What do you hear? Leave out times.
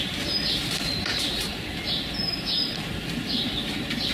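Leaves rustling as a red fox cub noses and mouths at a plastic pot among brambles.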